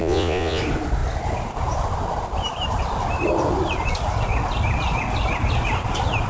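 Small birds chirping, many short high calls repeated throughout, over a steady low rumble.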